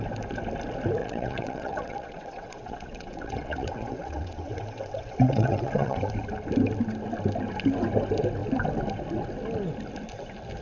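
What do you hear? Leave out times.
Underwater ambience heard through a camera's waterproof housing.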